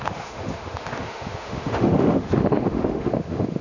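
Several hikers' footsteps crunching irregularly on a dirt and rocky trail, with wind on the microphone.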